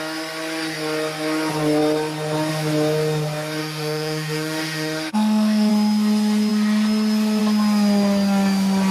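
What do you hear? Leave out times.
Electric orbital sheet sander running steadily against pine boards with a constant hum.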